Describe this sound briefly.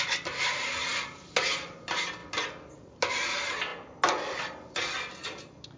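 Flat metal scraper pushed in repeated rasping strokes across a warm, water-sprayed Blackstone griddle top, scraping off cooked-on food residue.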